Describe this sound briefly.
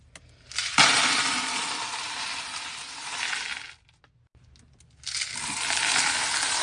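Blue hard wax beads poured from a plastic tub into a clear plastic bin.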